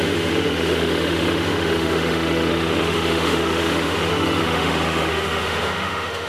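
John Deere 455 garden tractor's three-cylinder diesel engine running at a steady speed as the tractor drives across the grass, dying away near the end.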